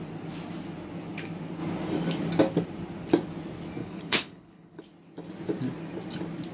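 Close eating and handling noises: a few sharp clicks and knocks, the loudest about two and a half to four and a half seconds in, over a steady low hum.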